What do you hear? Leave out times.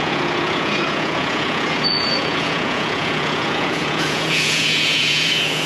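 Diesel semi truck running close by.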